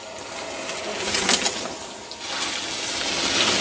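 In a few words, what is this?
bicycle tyres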